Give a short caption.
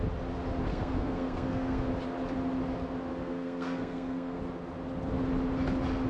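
Steady mechanical hum with rushing air from the barn's ventilation fans, which pull outside air in through the opened fan louvers. A few brief knocks and scrapes come as the insulation batts are handled and fitted behind the louver.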